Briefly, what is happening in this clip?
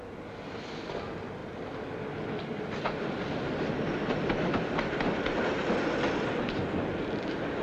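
Elevated railway train passing by.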